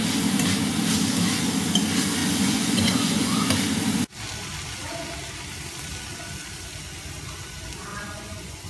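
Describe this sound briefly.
Minced chicken sizzling in oil in a frying pan while a metal spatula stirs and scrapes it, with scattered clicks of the spatula on the pan.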